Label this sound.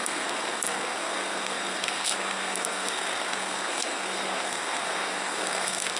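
outdoor ambience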